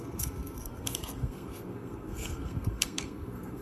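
Masking tape being peeled off a painted plastic model part with metal tweezers: a handful of short, light crackles and ticks over low handling noise.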